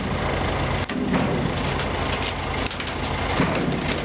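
Rough-terrain forklift's engine running steadily, with scattered knocks and clanks.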